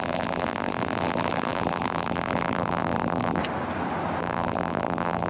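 Road traffic: tyre and engine noise of cars passing on a multi-lane road, swelling as one goes by about two seconds in, then easing off.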